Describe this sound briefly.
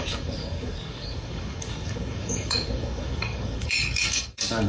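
Metal spoon clinking against a plate or bowl while someone eats: a few short, scattered clinks.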